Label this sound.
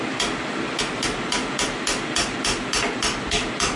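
hammer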